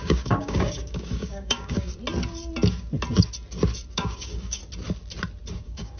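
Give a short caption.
Wooden spoon stirring uncooked rice in a stainless steel Ninja multicooker pot.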